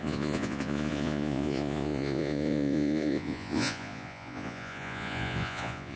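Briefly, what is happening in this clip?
Off-road enduro motorcycles riding past on a dirt track, their engines revving up and dropping back over and over, with a few sharp cracks.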